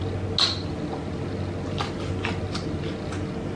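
Mouth sounds of eating sauce-covered seafood: a sharp wet smack about half a second in, then soft scattered clicks of chewing.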